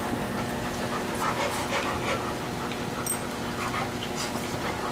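A dog panting softly in short, uneven breaths.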